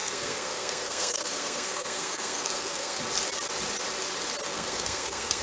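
Steady sizzle of sausages and onions frying in hot fat, as raw bangers go onto the preheated grill plate.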